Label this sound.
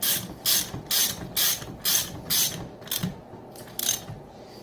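ratchet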